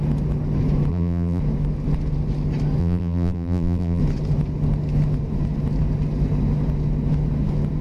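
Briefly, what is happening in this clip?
Airbus A320 engines heard from inside the cabin at a window seat, running at low power as the airliner taxis onto the runway: a steady drone with a low hum.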